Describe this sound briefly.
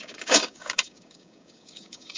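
Paper sheets rustling and sliding as they are lifted and shifted by hand over a sketchbook page, in several short bouts with brief pauses between.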